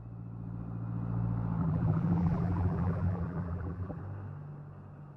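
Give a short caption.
A car passes close by on the street.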